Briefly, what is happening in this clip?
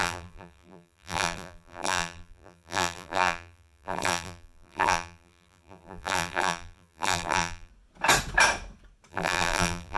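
Wing Chun wooden dummy being worked with the forearms and hands: sharp wooden knocks as the arms strike and circle the dummy's wooden arms, coming singly and in quick clusters through the drill.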